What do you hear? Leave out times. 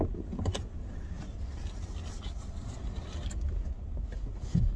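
Handling noises inside a car.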